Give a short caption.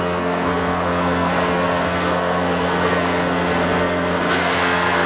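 Heavy diesel engine of a concrete mixer truck running steadily.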